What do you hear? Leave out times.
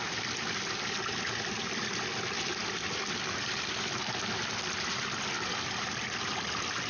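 Water pouring over a small rock ledge into a stream, close up.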